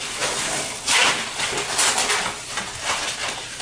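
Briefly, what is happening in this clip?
Long latex modelling balloons squeaking and rubbing against each other and against the hands as they are bent and folded together. Irregular short squeaks, with a few louder ones among them.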